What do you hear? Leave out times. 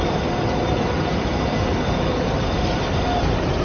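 City street traffic dominated by buses running past at the kerb.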